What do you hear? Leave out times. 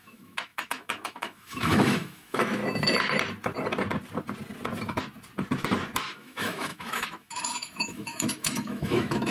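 Steel parts handled on a wooden workbench: angle brackets, washers and a nut clinking and being set down, and a steel tube knocking and sliding on the wood, in irregular knocks and short scrapes.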